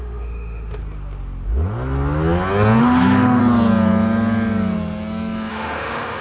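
Snowmobile engine running low, then revving up sharply about one and a half seconds in and holding high revs, slowly fading toward the end.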